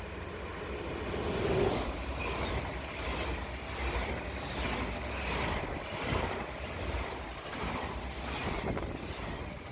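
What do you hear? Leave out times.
Yellow NS double-deck passenger train passing close by at speed.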